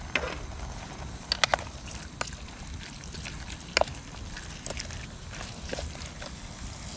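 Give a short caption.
Wooden spoon stirring in a metal camping pot, knocking against the pot's sides a handful of times.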